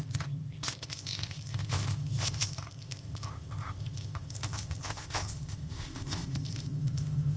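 A plastic Qiyi Ivy cube keychain puzzle being turned in the hands: irregular clicks and scrapes from its pieces, over a steady low hum.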